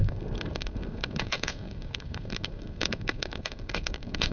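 Logs burning in a fire pit, crackling with irregular sharp pops, a few of them loud. It opens with a low thump of the camera being handled.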